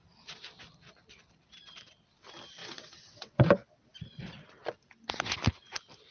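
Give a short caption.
Small birds chirping now and then in the background.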